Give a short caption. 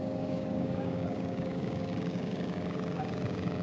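Light propeller aircraft flying overhead, its engine making a steady drone that slowly fades as it draws away.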